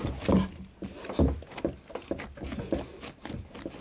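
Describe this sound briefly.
Hands kneading and pressing yeast dough in an enamel bowl: irregular soft thumps and squelches, with the bowl knocking on a wooden bench now and then.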